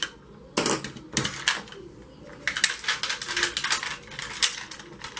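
Rapid, irregular light clicks and clatters of makeup brushes and small cosmetic cases being handled and sorted through while a brush is searched for.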